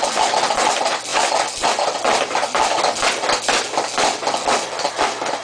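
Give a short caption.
Baby activity jumper rattling and clattering rapidly and unevenly as the baby bounces in it, its seat, springs and attached toys knocking together.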